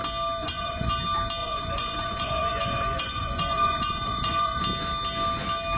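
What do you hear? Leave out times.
Cab sound of a Denver & Rio Grande Western K-36 narrow-gauge 2-8-2 steam locomotive on the move: a steady rumble and hiss with a constant high-pitched whine running over it.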